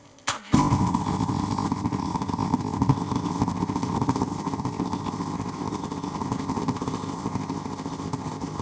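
1992 Yamaha 150 two-stroke V6 outboard starting up less than half a second in and idling steadily, run with its poppet valve removed to check cooling water flow. Near the end it is shut off and runs down, its pitch falling.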